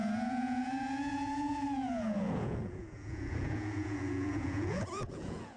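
FPV freestyle quadcopter's brushless motors and propellers whining, the pitch rising and falling with throttle: a long swell that peaks about one and a half seconds in and drops away, then a lower, steadier whine. A sharp click comes about four and a half seconds in.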